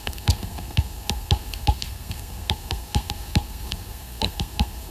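Stylus tip tapping and clicking on a tablet's glass screen while handwriting Japanese characters: a quick, irregular string of sharp clicks, about four a second.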